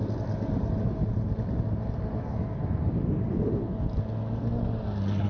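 Wind buffeting the microphone over a steady low mechanical hum, like an engine or generator running without change in pitch.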